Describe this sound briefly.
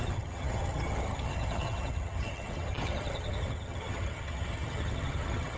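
Evening outdoor ambience: a steady high insect trill and faint short chirps over a low rumble.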